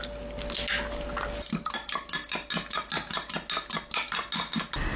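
Eggs being beaten in a glass measuring cup: a utensil clicks against the glass in a fast, even rhythm of about six or seven strokes a second. The beating starts about one and a half seconds in and stops just before the end.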